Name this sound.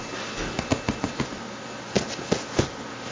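kitten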